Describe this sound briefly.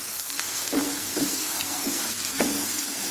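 Sliced onions, green chillies and ginger-garlic paste sizzling in oil in a nonstick pan.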